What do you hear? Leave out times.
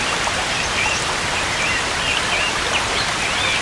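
Nature ambience.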